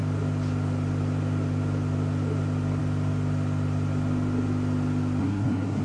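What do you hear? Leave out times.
A steady mechanical hum made of several constant tones, with a few faint ticks.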